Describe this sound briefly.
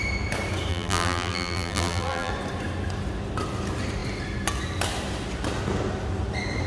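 Badminton rackets striking a shuttlecock again and again in sharp cracks during doubles rallies, with shoes squeaking on the court floor, echoing in a large hall.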